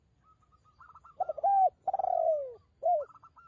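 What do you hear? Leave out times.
A spotted dove and a zebra dove cooing together.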